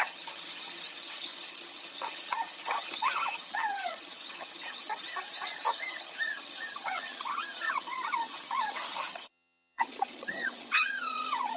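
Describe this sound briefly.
A litter of young puppies whimpering and crying in short, high squeaky calls, the distress crying of puppies wanting their mother.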